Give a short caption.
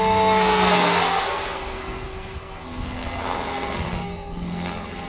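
SAB Goblin 500 electric radio-controlled helicopter in flight.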